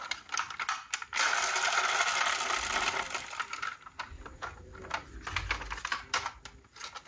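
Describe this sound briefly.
Irregular small clicks and taps of a diecast metal model pickup truck being handled, its plastic doors and parts clicking as they are moved and snapped shut.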